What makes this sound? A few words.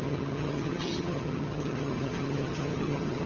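hum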